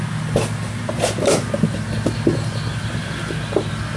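Puppies, almost eight weeks old, giving a few short yelps and squeaks as food arrives, the loudest about one and a half seconds in, over a low steady hum.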